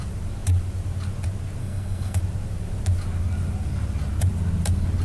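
Mouse clicks at a computer, about six short sharp clicks at irregular intervals, over a steady low hum.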